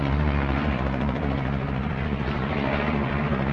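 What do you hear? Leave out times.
Pitts Special S-2A aerobatic biplane's engine and propeller running at power as it flies aerobatics overhead, the note shifting in pitch as it manoeuvres and passes.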